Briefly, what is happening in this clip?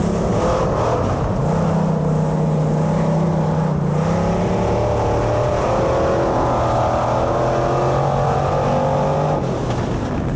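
Dirt-track limited modified race car's engine running hard at race pace, heard from inside the car.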